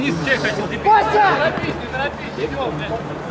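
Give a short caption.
Indistinct shouts and calls of men's voices.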